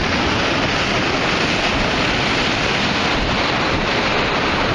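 Steady rush of sea surf with wind blowing on the microphone.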